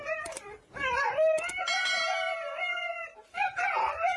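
A dog howling: one long held call starting about a second in, with shorter yowls just before and near the end.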